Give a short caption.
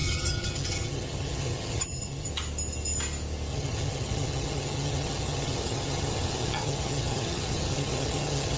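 Steady hum of a running air compressor under the work.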